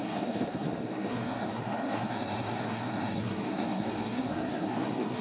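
Large military helicopter's rotor and turbine engines running loudly and steadily as it hovers low and settles to land, with a steady low hum through the noise.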